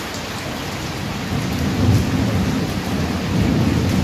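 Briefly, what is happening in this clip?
Thunderstorm: steady, heavy rain falling.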